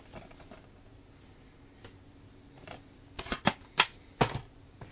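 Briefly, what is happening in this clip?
Plastic DVD cases being handled: scattered clicks and snaps of the plastic.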